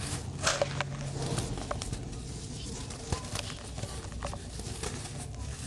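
Hands crumbling and squeezing lumps of dry, dusty grey dirt: a gritty, crunchy crackle of breaking lumps and falling powder. There are sharp crunches about two-thirds of a second in, again at about a second, and once more a little past three seconds.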